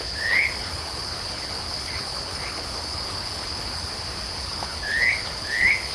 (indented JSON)
{
  "title": "Zhong Lu Keng Wetlands, Puli Township, Nantou County - Bird calls",
  "date": "2015-08-26 08:03:00",
  "description": "Cicada sounds, Bird calls\nZoom H2n MS+XY",
  "latitude": "23.94",
  "longitude": "120.92",
  "altitude": "503",
  "timezone": "Asia/Taipei"
}